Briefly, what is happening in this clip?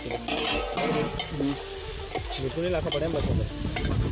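Metal spoon stirring and scraping chopped tomatoes in a metal pot over a wood fire, the tomatoes sizzling as they fry.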